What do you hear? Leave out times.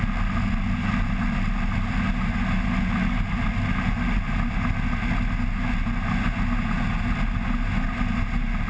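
Flex-wing microlight trike's engine and pusher propeller running at a steady cruise in flight, an unchanging drone mixed with a rush of air over the wing-mounted microphone.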